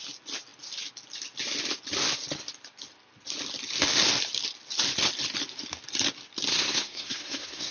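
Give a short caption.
Clear plastic wrapping crinkling and tearing as it is pulled off by hand, with small plastic bags of building bricks being handled.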